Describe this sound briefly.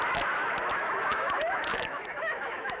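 A studio audience laughing together, one sustained crowd laugh with no break.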